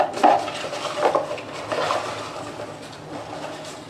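A hand rummaging through paper message slips in a small cardboard box: rustling with a few light, irregular knocks and clicks, busiest in the first two seconds and quieter after.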